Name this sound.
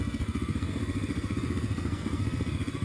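quad bike engine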